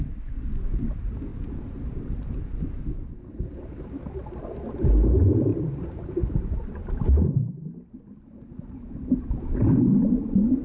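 Muffled underwater rumbling and churning of water against an action camera's waterproof housing, with bubbling from swimmers' kicks. It swells louder twice, about halfway through and again near the end.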